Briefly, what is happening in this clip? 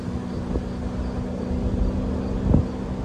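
Wind rumbling on the microphone.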